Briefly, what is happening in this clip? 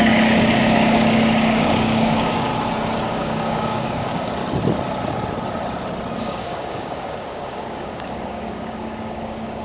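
Parked bus running at idle.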